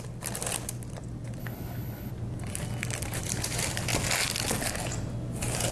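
Shredded paper filler and tissue paper rustling and crinkling as hands move through a cardboard gift box, in uneven spurts with small clicks and a quieter stretch about one and a half seconds in.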